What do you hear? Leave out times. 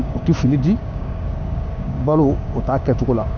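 A man speaking in Bambara in short phrases with pauses, over a steady low rumble of street traffic.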